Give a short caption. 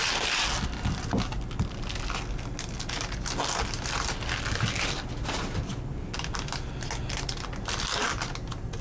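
Trading-card pack wrapper being crinkled and torn open by hand.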